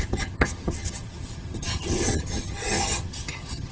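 Pencil writing on a paper worksheet. A few short strokes come first, then longer scratching strokes as a word is written out.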